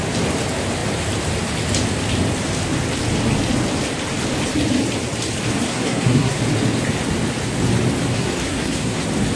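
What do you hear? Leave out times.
Heavy rain falling steadily on lawns and pavement, a continuous hiss.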